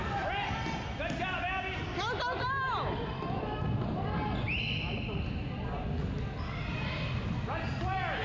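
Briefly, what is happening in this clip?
Basketball dribbled and bouncing on a gym's hardwood court during play, with players and onlookers calling out over it in a large hall.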